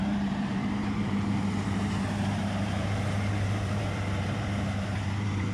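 Rice combine harvester running steadily, its engine a deep, even hum.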